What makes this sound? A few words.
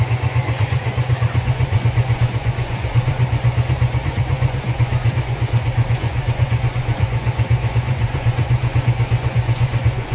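motorcycle engine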